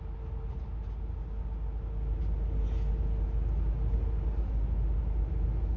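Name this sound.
bus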